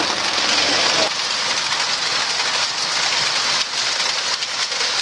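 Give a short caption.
O scale two-rail model train running on the layout's track: a steady rushing hiss of wheels on rail, dotted with many small clicks.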